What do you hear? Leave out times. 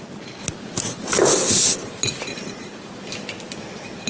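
Handling sounds of a glass jar being wrapped with twine.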